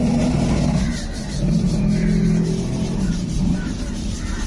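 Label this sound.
vehicle engine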